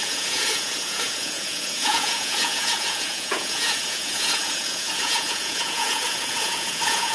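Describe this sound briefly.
Bandsaw running and cutting slowly through a thick block of wood along a curved line, rounding a square blank; a steady whirring cut with a faint tone that comes and goes.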